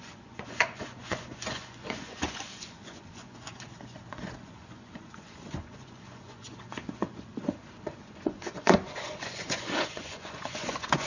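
A Shiba Inu pawing and scratching at a cardboard shipping box, its claws scraping and tapping the cardboard in irregular strokes, with a sharper knock about eight and a half seconds in.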